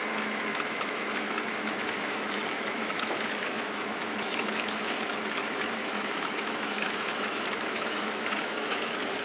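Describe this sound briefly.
HO-scale model trains running on the layout's track: the small electric motors whir steadily and the wheels click over the rails.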